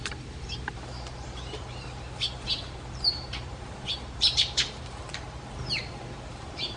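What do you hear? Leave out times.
Eurasian tree sparrows chirping.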